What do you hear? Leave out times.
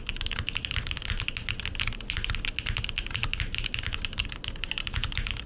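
Continuous typing on a Bakeneko65 mechanical keyboard with Lavender linear switches, a keycap sound comparison.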